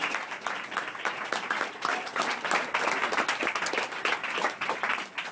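Audience applauding, many people clapping at once, dying away near the end.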